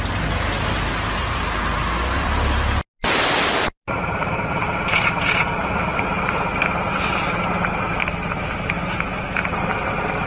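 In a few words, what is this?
ambient noise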